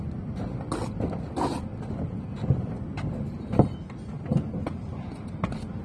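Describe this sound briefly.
Bricklaying work: a trowel and bricks knocking and scraping on the wall, about nine sharp, irregular knocks over a steady low rumble.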